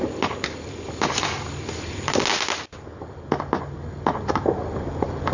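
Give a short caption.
Fireworks going off: sharp bangs and crackling pops at uneven intervals, in short clusters.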